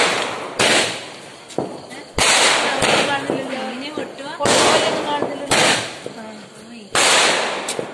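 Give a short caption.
Fireworks going off.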